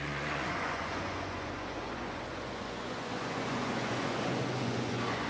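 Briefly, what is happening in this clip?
Vintage Scania-Vabis Torpedo trucks' engines running as the trucks drive up one after another, the pitch rising and falling as they accelerate and shift gears.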